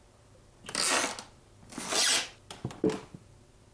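Two short, soft rustling swishes about a second apart, then a light click near the end.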